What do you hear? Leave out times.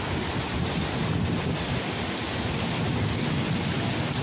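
Heavy rain falling steadily.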